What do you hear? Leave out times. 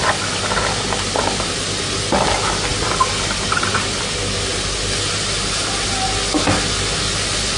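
Stir-fried vegetables sizzling with a steady hiss in a granite-coated wok as bean sprouts are added and stirred in with a wooden spatula, with a few sharp knocks against the pan.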